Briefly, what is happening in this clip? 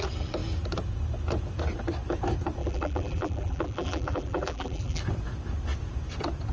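Hands working a plastic air intake hose and its fittings into place.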